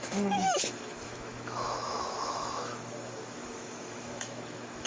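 Long-haired dachshund huffing breaths close to the microphone, with a brief squeaky vocal sound and a sharp tap about half a second in.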